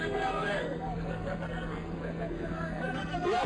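Speech: a man preaching, over a steady low hum, growing louder near the end.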